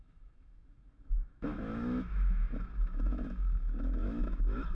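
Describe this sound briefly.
Enduro dirt-bike engine heard from the rider's helmet: it runs and revs with clattering and scraping over rough ground.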